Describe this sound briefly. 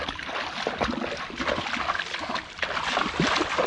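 Someone wading through shallow water: a continuous, irregular run of splashes and sloshing water.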